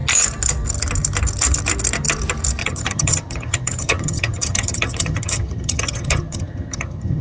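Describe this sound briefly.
Rapid, irregular metallic clicking and rattling from a spark plug socket and extension as spark plugs are hand-threaded into the cylinder head.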